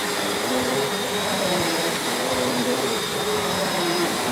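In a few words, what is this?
vacuum cleaner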